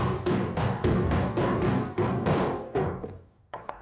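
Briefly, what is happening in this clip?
Hammer driving nails into wooden floorboards.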